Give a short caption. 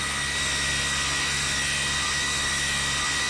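DeWalt DCF887 cordless impact driver hammering continuously under load as it drives a 10-inch lag bolt into solid wood, with a steady high whine over the rapid impacting.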